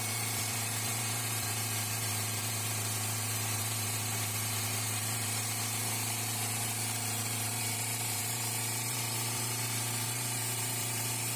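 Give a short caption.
Chevrolet Spark's petrol engine idling steadily.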